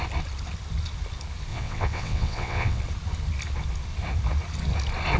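Kayak paddle strokes splashing in the sea at irregular moments, over steady low wind noise on the action camera's microphone.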